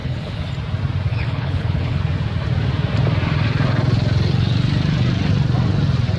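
Steady low rumble that grows louder about two and a half seconds in and eases slightly near the end.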